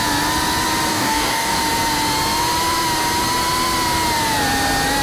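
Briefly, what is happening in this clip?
FPV quadcopter's electric motors and propellers whining as heard on its onboard camera, with heavy airflow hiss.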